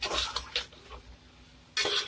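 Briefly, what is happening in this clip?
Metal spoon stirring thick chicken and spinach curry in a metal cooking pot, scraping and clinking against the pot in several short spells with pauses between.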